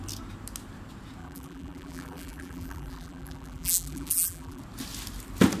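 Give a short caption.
Plastic mailer bag rustling and crinkling as it is handled, in short scattered bursts.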